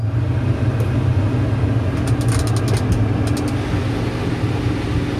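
Heater/ventilation blower fan of a Nissan Clipper kei truck, switched on with a few clicks of the fan-speed knob and then running steadily, blowing air out of the dash vents on recirculation through a newly re-covered cabin air filter. A few light clicks come about two and a half seconds in.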